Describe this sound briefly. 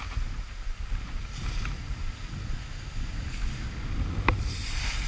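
Wind buffeting the action camera's microphone in a steady low rumble, with sea surf washing against the rocks below.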